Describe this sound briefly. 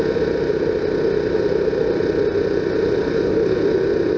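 Steady engine drone, loud and unchanging throughout.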